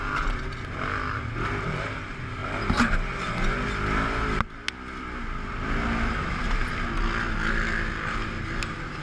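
Polaris RZR XP1000 side-by-side's parallel-twin engine racing under hard throttle, its pitch rising and falling with the throttle; about halfway it drops away briefly with a sharp knock, then climbs again. A few short knocks and rattles from the chassis over the rough track.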